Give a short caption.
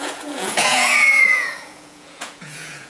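A baby laughing and squealing in short bursts with pauses between them.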